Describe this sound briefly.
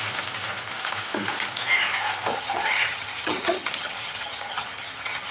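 Food pieces deep-frying in hot oil in a metal pan, with a steady sizzle throughout. A slotted metal skimmer stirring them gives a few short clinks against the pan.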